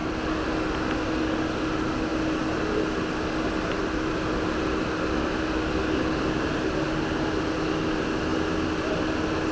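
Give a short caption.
Busy city street traffic under an elevated railway: vehicles running past with a steady hum.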